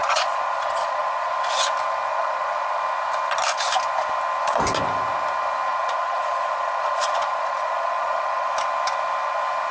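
Light taps and clicks of metal squares being set down and slid on a thin steel sheet while marking it out, the loudest about four and a half seconds in, with a short low ring after it. A faint steady hum underneath.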